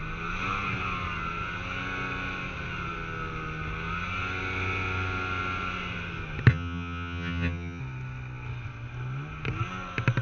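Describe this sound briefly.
Snowmobile engine running while the sled pulls through deep snow.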